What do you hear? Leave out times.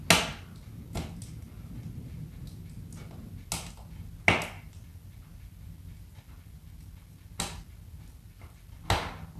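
Split wood logs burning in a wood stove, crackling with irregular sharp pops and snaps.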